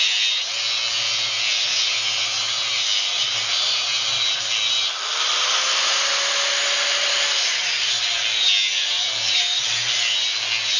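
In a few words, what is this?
angle grinder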